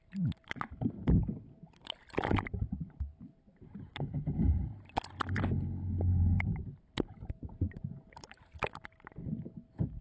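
Water sloshing and gurgling around an underwater camera housing, in uneven surges, with sharp knocks and clicks scattered throughout.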